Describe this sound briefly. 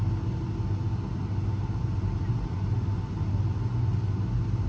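Steady engine and cabin noise inside a Boeing 757 airliner: a low rumble with two constant hums, the engines holding a steady setting with no spool-up.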